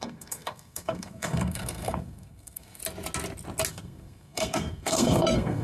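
Metal clicks and knocks as a handbrake cable end and its return spring are worked off the parking-brake arm of a 1995 Holden Rodeo's rear drum brake. A louder clatter of metal, with a light ring, comes about four to five seconds in.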